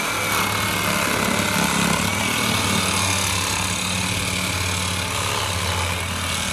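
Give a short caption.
Reciprocating saw (Sawzall) running steadily with a high whine as it cuts through PVC sewer pipe.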